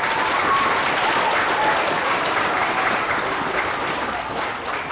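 An audience applauding, the clapping swelling at the start, holding, then tapering off near the end.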